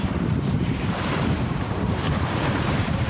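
Wind buffeting the microphone, with the rattle of small wet pebbles and gravel as a hand sifts through them in a plastic basket.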